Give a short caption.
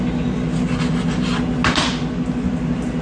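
Knife knocking on a plastic cutting board while raw chicken wings are cut apart at the joints: a few sharp knocks.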